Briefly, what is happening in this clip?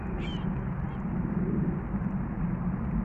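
Water birds on a park pond calling.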